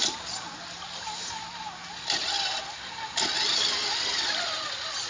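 Scale RC crawler's electric motor and gears whining, the pitch rising and falling with the throttle as it drives into a shallow stream. There are a few sharp knocks, and from about two-thirds of the way in a rushing hiss as the water is churned.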